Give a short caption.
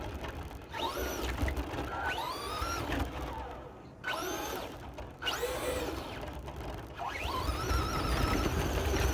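Radio-controlled car's motor whining in repeated throttle bursts, its pitch climbing and falling with each burst and cutting out briefly between them, over the rumble of the car running across dirt and grass.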